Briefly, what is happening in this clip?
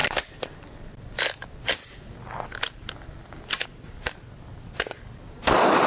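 Glock 19X 9mm pistol.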